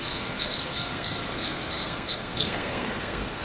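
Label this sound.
bird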